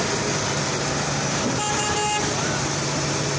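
Street traffic with a vehicle horn giving a short double toot about two seconds in, over a steady low engine hum and road noise.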